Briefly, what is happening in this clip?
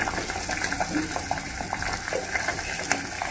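Green salsa with slices of rellena (blood sausage) simmering in a pot: faint, steady bubbling and small pops.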